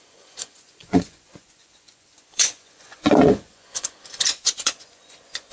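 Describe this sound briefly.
Thin aluminium tealight cups clicking and crinkling in the hands as the tealight candles are worked out of them, in a series of short separate bursts.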